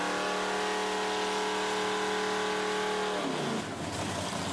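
Engine revved up, held at a steady high speed for about three seconds, then let back down about three and a half seconds in.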